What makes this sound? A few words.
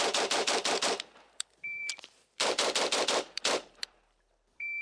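gunshots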